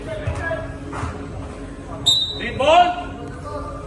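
Indoor five-a-side football play: the ball is kicked a couple of times with dull knocks, there is a short sharp high squeak a little past two seconds, and a player gives a brief rising shout near the end, all in a hall's echo.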